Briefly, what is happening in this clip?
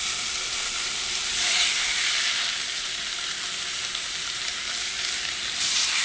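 Fish fillets sizzling as they are shallow-fried in hot butter in a skillet. The steady sizzle swells a few times as more pieces go into the pan.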